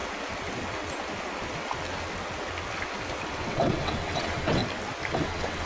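Steady rainfall with scattered drops ticking on a nearby surface, and two louder sharp knocks of drops about four and five seconds in.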